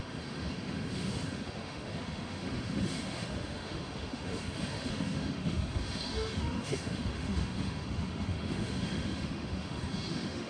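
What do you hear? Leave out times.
Railroad oil tank cars rolling past: a steady rumble of steel wheels on rail with light clicking at the rail joints, and a few brief high-pitched wheel squeals.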